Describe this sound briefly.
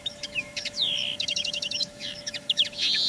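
Small songbirds chirping and singing in quick, repeated trills and chirps, one burst after another, over a faint steady hum.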